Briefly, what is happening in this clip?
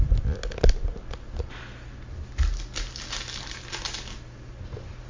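Foil trading-card pack being handled and torn open.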